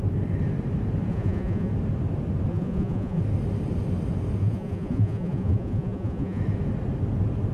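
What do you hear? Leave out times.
Steady low room rumble, with two faint, slow breaths drawn in through pursed lips, as if through a straw.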